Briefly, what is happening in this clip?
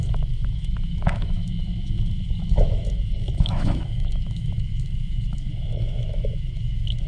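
Heard underwater: the running Keene 4-inch single-stage gold dredge as a steady low rumble, with stones clicking and knocking as gloved hands dig gravel out of a bedrock crack.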